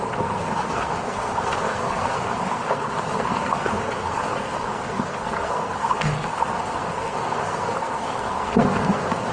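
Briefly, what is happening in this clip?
Fireworks shells bursting overhead.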